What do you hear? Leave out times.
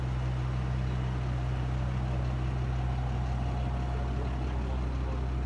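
Sewer-cleaning truck's engine running steadily, powering the high-pressure water jetting pump that flushes the sewer line as the hose is drawn back out. A loud, even drone.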